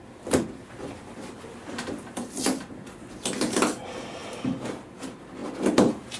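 Masking tape being pulled off the roll and torn in several short rips, with light clicks and taps between as the strips are taped down.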